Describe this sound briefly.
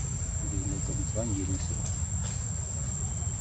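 Steady high-pitched drone of insects, unbroken throughout, over a low outdoor rumble, with a few faint wavering voices and light ticks.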